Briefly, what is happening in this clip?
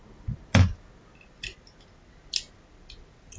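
Scattered small clicks and taps of smartphone parts and metal tweezers being handled during disassembly.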